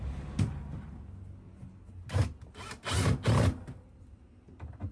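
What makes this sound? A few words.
drill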